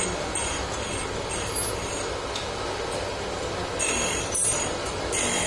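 A tool and cutter grinder's abrasive cup wheel grinding the teeth of a milling cutter to sharpen it. Under a steady running noise, high screeching bursts come and go as the wheel meets the teeth. The bursts are sparser in the middle and pick up again near the end.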